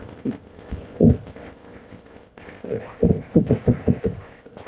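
A man's soft, low chuckling: one short voiced sound about a second in, then a quick run of soft laughing pulses in the middle.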